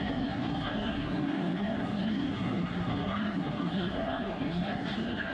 Plumlovska, Sound Booth
Its site-specific sound instalation. Sounds of energic big cities inside bus stops and phone booths in small town.
Original sound record of Prague by
Jakub Jansa